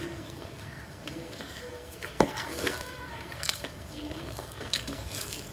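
Eating sounds: fingers mixing wet rice and curry on metal plates, and chewing and lip-smacking, heard as scattered small wet clicks with one sharper click about two seconds in.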